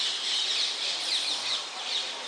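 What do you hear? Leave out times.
A dense chorus of birds chirping in the trees, many quick, high, downward-sliding chirps overlapping without a break.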